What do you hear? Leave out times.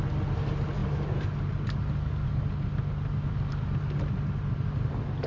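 A boat's inboard engine idling steadily with a constant low hum, and a few faint ticks over it.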